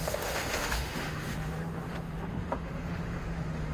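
An engine running with a steady low hum and rumble, with a few faint clicks.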